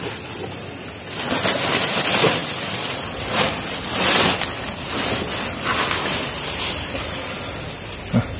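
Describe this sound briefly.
Insects chirring in a steady, high-pitched drone.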